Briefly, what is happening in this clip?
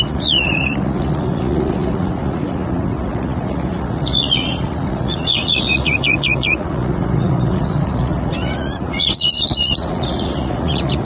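Small birds singing and calling.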